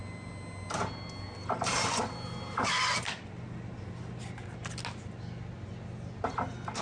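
Photo booth printer running over a steady low hum, with a series of short mechanical clicks and whirring bursts as it feeds out a photo strip; the loudest burst comes about two and a half seconds in.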